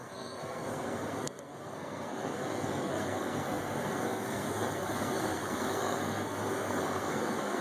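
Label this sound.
traffic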